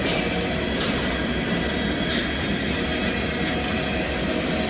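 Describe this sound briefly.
Loaded freight cars of a Norfolk Southern manifest train rolling steadily past: a continuous rumble of steel wheels on rail with clickety-clack over the joints.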